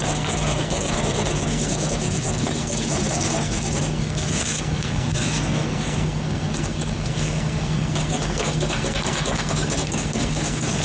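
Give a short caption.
Graphite pencil scratching on drawing paper in quick, repeated shading strokes.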